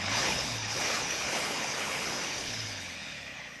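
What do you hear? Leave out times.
Isuzu 4BC2 four-cylinder diesel with a newly fitted turbocharger idling steadily.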